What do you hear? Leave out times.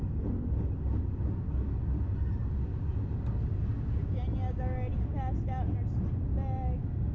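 Steady rumble and rattle of a moving freight train, heard from on board an open intermodal well car, with wind noise over it.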